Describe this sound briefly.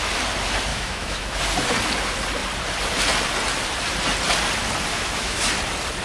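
Wind buffeting the microphone with a steady low rumble, over waves washing on the shore.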